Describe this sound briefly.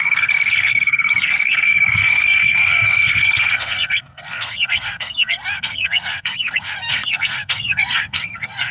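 Bush quail calls played through a loudspeaker as a hunting lure: a dense, rapid chatter over a steady high whistling tone.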